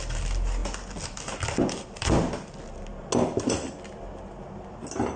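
A knife cutting into a fresh head of cabbage on a plastic chopping board, then leaves being pulled and torn off by hand: crisp crunching and crinkling with several sharp knocks, the loudest about two seconds in.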